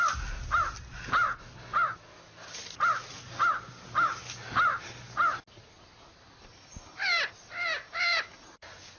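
A bird calling over and over, about ten short calls evenly spaced a little over half a second apart. After a pause, three longer calls come near the end.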